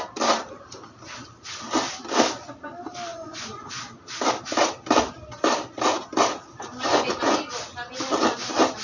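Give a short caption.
A halved coconut scraped hard against a coconut grater, shredding the meat.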